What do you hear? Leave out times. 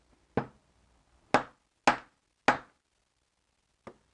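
Sharp knocks as a BMW E46 manual gear shift lever with a freshly fitted bushing is rapped down against the workbench, checking whether the bushing pops out of its seat.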